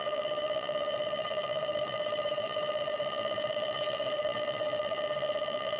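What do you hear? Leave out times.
Station platform departure bell ringing continuously and loudly, a steady metallic electric-bell ring that signals the train's doors are about to close.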